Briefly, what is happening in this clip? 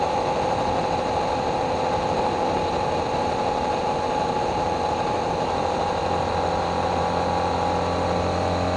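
Motorcycle engine running at cruising speed, with a steady engine note.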